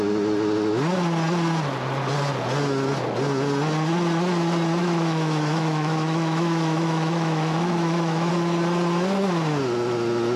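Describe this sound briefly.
Racing lawnmower's motorbike engine, heard on board, held at high revs.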